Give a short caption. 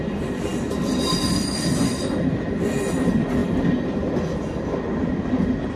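Railway passenger carriages rolling past on the track, a steady rumble of wheels on rails.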